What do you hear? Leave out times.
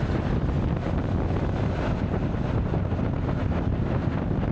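Steady loud rush of wind on the microphone of a camera riding a Honda Forza 350 scooter at speed, mixed with the scooter's single-cylinder engine and road noise.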